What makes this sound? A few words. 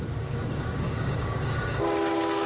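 freight train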